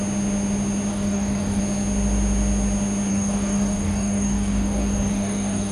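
Steady electrical hum with a constant faint high-pitched whine above it, and a low rumble that swells twice. No speech.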